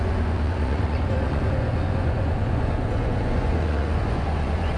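Fishing boat's engine running steadily under way, a low even drone, with the wash of the wake rushing alongside.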